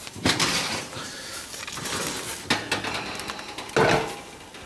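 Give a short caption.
Oven door opened and a baking dish handled on the metal oven rack: a few separate clanks and knocks of metal.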